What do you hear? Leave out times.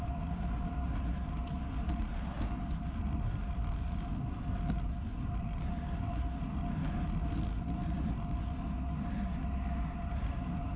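Wind rushing over a GoPro HERO 7 Black's microphone and road-bike tyres rolling on asphalt on a descent at about 37 km/h, on Roval Rapide CLX 50 carbon wheels. A steady high hum runs under the rush.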